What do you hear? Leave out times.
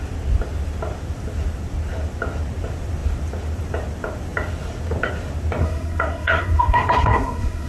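Earthenware crockery handled: mashed carrots being scraped out of a large clay bowl into a clay pipkin.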